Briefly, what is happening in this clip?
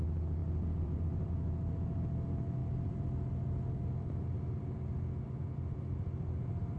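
Cummins ISL9 diesel engine of a NABI 40-foot transit bus, heard from the rear seats inside the bus, running steadily as the bus drives. A deep, loud drone carries through, with a faint whine slowly rising in pitch.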